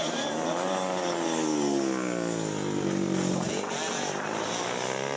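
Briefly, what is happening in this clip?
Several 150 cc race motorcycles, a mix of two-strokes and four-strokes, running hard through a tight corner. Their engines overlap, each one's pitch falling as it slows into the turn and rising as it accelerates out.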